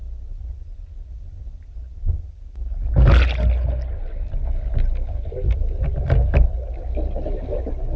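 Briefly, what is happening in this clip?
Underwater sound through a submerged action camera's housing.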